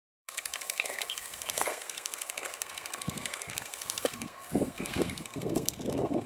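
Footsteps crunching and brushing through dry grass and scrub on a hillside trail, with irregular crackling. The steps get heavier from about three seconds in.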